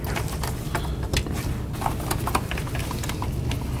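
Plastic bottom panel of an MSI GP73 Leopard 8RE laptop being pressed down by hand, its retaining clips snapping in with a run of small, irregular clicks and some rubbing of plastic.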